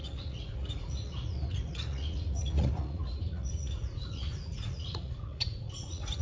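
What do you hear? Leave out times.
Finch nestlings cheeping: many short, high squeaky calls in quick succession.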